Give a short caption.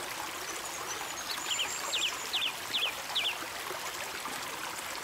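Steady rush of a flowing mountain stream, with a bird calling in quick series of short high chirps.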